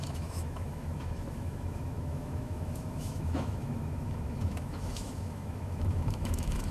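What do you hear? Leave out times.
Car driving slowly on a street, heard from the dashboard camera inside the cabin: a steady low rumble of engine and tyres, with a few short clicks or knocks here and there.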